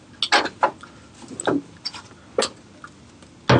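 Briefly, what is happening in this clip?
Irregular soft clicks and smacks from a person signing: mouth noises and hands touching.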